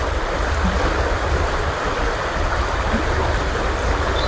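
Small stream flowing over a riffle: a steady rush of running water.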